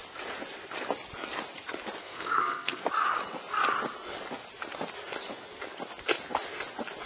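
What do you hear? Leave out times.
Footsteps of a walker on an asphalt road close to the microphone, a steady run of short scuffing steps.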